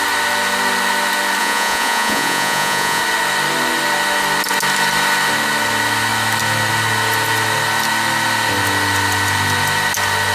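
A steady hum of sustained tones, with the lower tones shifting every few seconds. A few sharp clicks sound over it: a quick pair about halfway through and one more near the end, as hand tools are set down on a wooden plank.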